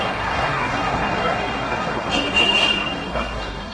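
Traffic noise with a brief, high horn toot a little past two seconds in; the sound cuts off abruptly near the end.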